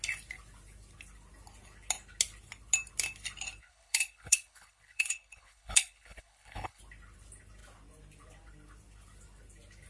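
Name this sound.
spoon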